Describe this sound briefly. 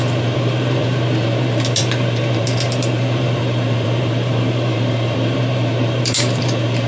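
Kitchen clatter of dishes and utensils.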